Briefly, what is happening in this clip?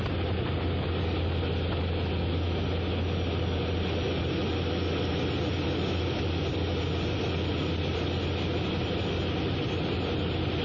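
Steady, loud drone of a propeller aircraft's engine heard from inside the cabin, a deep hum under a broad rushing noise.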